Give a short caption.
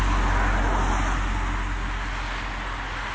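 Car engine idling with a deep, low rumble.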